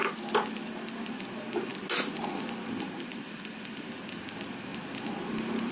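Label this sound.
ethernet plug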